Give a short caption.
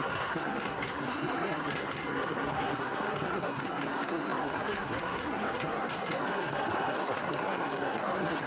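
Engine of a vintage steel-wheeled tractor running steadily at low speed as it drives slowly.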